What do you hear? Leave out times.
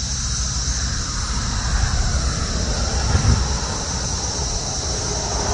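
Road traffic passing now and then.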